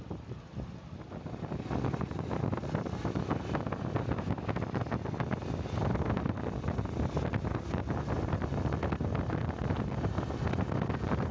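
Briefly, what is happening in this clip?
Honda 125 cc Cub motorcycle's single-cylinder engine running under way, mixed with wind rushing over a helmet-mounted microphone.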